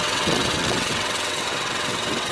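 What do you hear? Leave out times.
Motor Sich walk-behind tractor's engine running steadily under load as it pulls a PN-1 single-furrow plough through the soil on its own, slowly fading as it moves away.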